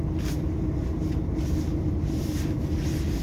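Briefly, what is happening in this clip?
Truck engine idling with a steady low hum heard inside the cab. A rain jacket being handled adds soft rustling.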